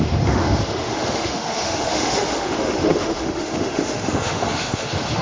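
Airbus A321neo's twin turbofan engines on final approach, a steady jet rush passing close by, strongest in the higher range about one and a half to two and a half seconds in.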